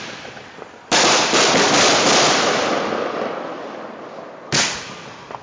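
Aerial fireworks exploding: a quick cluster of loud bangs at the start, then a big burst of several rapid reports about a second in that dies away over a few seconds, and one more sharp bang about four and a half seconds in.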